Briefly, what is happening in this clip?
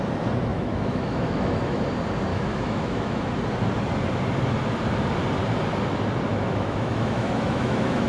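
Steady low rumbling background noise.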